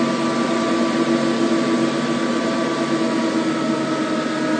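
Carbon pile battery load tester running under load: a steady whir and hum with several constant tones, and a higher tone joining about three and a half seconds in. The knob is being turned to draw current from a 22 Ah lithium car audio battery while its voltage is held at 12 volts.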